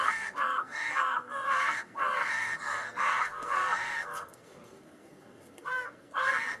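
Crows cawing: a quick run of harsh caws, two or three a second, for about four seconds, a pause of a second or so, then several more caws.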